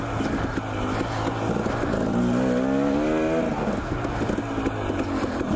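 Dirt bike engine being ridden on a trail, its pitch rising and falling as the throttle is worked; the revs climb about two and a half seconds in, hold briefly, then drop back.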